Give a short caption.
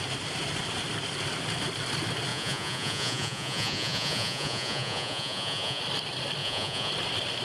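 Rushing water of a stream swollen by heavy rain, pouring over rocks in a small waterfall.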